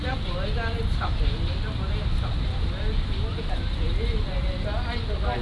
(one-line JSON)
{"title": "大安森林公園, Da'an District - in the Park", "date": "2015-06-04 17:06:00", "description": "in the Park, Bird calls", "latitude": "25.03", "longitude": "121.53", "altitude": "15", "timezone": "Asia/Taipei"}